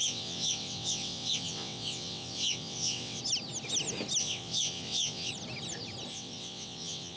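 Baby chicks peeping: short, high peeps that slide downward in pitch, several a second, thinning out over the last couple of seconds.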